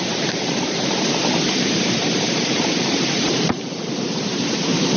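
Heavy rain falling on a tent, a steady dense rush of noise, with a single sharp click about three and a half seconds in.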